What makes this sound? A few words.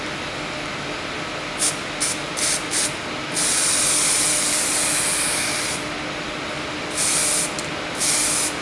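spray can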